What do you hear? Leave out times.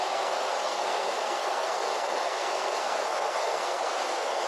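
Small waterfall.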